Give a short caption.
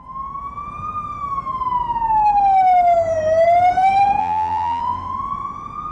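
A police car siren wailing slowly, rising and falling in pitch over a low rumble.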